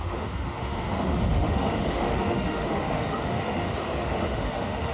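Kintetsu 'Hinotori' six-car limited-express electric train passing at speed, its wheels running on the rails. The noise swells to its loudest about one and a half seconds in and holds, easing off slightly near the end as the train moves away.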